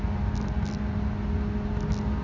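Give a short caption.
JR West 117 series electric train running at a steady speed, heard from inside the carriage: a low rumble of wheels on the rails under a steady hum from the traction motors and gears, with irregular sharp clicks and rattles throughout.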